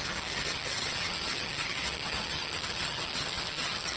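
Heavy rain from a hurricane's outer rain band pouring steadily onto tree foliage and a grass lawn, an even hiss.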